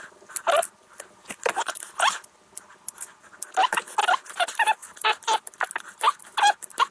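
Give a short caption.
Loose steel ball bearings from a bicycle freewheel clicking and rattling on a clear plastic tub lid as they are pushed about with a metal pick. The clicks come in quick runs with short pauses between.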